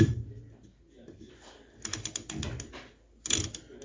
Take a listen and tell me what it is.
Sound effects > Objects / House appliances
MECHRtch-Samsung Galaxy Smartphone Washing Machine, Ratchet Dial, Turning Nicholas Judy TDC
A washing machine ratchet dial turning.